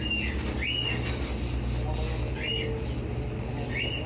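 Young nursing kittens mewing: four short, high, squeaky calls that each rise and fall, over a steady low hum.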